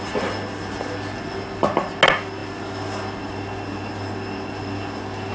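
Three quick knocks of baking tools handled on a floured marble pastry counter, about one and a half seconds in, the last the loudest, over a steady low hum.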